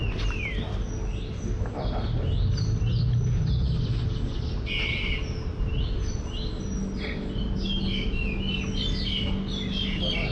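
Several small birds chirping and calling in quick, short notes, overlapping throughout, over a low steady background rumble.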